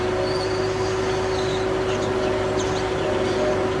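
A steady droning hum that rises in pitch as it starts and falls away as it ends, with faint squeaks of a marker being drawn across poster board.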